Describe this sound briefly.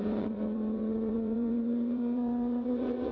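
Racing car engine at full throttle, heard from inside the cabin, pulling hard at high revs as the car accelerates.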